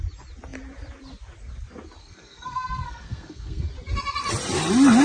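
Bleating livestock: three bleats in the second half, the last one lower, wavering and the loudest, over a low outdoor rumble.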